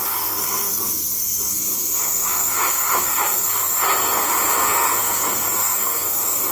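FA-180X airbrush with a 0.3 mm nozzle spraying thinned acrylic paint at about 1 bar: a steady hiss of air.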